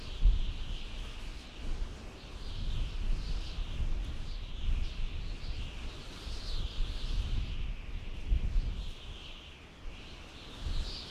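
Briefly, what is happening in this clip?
A chorus of birds chirping over one another, with wind rumbling on the microphone, swelling and easing.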